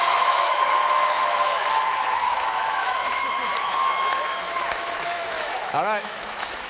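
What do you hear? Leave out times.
Studio audience applauding and laughing.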